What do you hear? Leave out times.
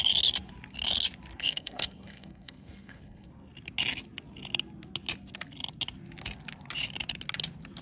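Small steel knife shaving a dry bar of soap.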